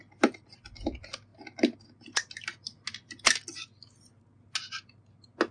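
Irregular small clicks and scrapes of a screwdriver working the screws that hold a PC power supply's circuit board in its metal case.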